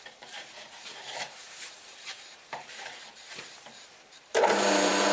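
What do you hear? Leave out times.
Drill press running with a steady motor hum while its bit bores into ash.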